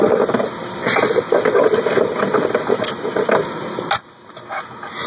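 Rummaging through and handling small objects, probably tobacco tins and pouches: irregular rustling with scattered clicks and knocks, ending in a single sharp click.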